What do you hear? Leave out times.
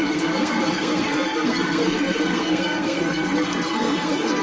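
Many cowbells on a herd of cattle clanging continuously and unevenly as the cows walk past.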